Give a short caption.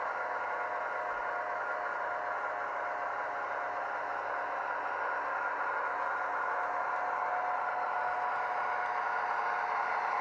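Model diesel locomotive running along the track toward the microphone.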